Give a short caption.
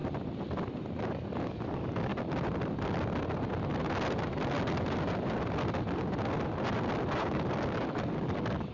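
Wind rushing over the microphone of a camera held up on a moving motorcycle: a loud, ragged, gusting rush, with the motorcycle's running noise mixed in beneath.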